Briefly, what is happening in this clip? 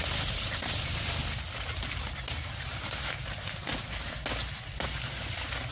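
A series of about ten sharp, irregularly spaced cracks over a faint low hum.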